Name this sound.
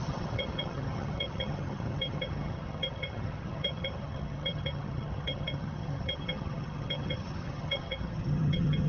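crossing signal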